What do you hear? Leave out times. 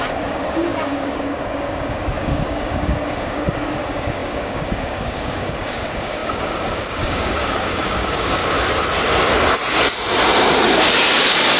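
PKP EU07 electric locomotive hauling an Intercity passenger train past at speed.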